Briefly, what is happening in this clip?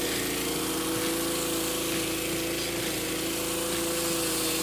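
Simpson PS4240H gas pressure washer's Honda GX390 engine running steadily under load, with the hiss of water jetting from a surface cleaner being swept over concrete.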